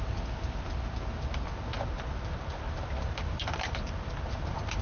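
Marinated bulgogi pouring from a plastic tub onto a hot griddle, crackling and popping with scattered utensil scrapes. The loudest burst of sharp crackles comes about three and a half seconds in, over a low steady rumble.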